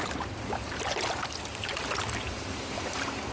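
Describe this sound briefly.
Footsteps splashing through shallow water and slush.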